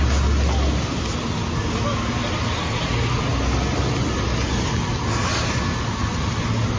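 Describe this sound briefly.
Steady low hum of fire apparatus engines idling along the road.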